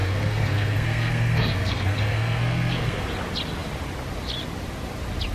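Small birds chirping here and there, short high calls, over a low steady hum that stops about two and a half seconds in.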